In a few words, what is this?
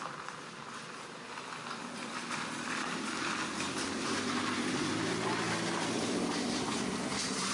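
vehicle engine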